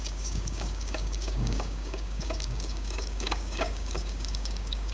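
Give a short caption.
Hedgehog chewing and smacking its food: faint, irregular small clicks and crunches.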